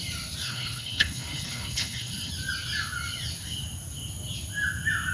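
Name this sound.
pruning shears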